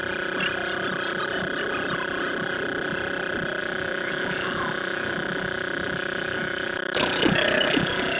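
A steady hum made of several fixed tones, with irregular low thumps under it; near the end it changes abruptly to louder, rougher noise.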